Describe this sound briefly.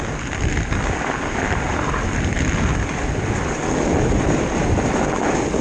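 Fat bike tyres rolling over snow, a steady hiss of tyre noise.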